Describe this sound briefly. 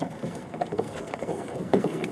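Scattered knocks, clunks and scrapes of a small jon boat's hull as a person climbs in and shifts his weight aboard, with a few short low thuds.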